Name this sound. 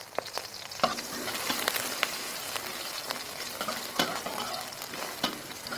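frying food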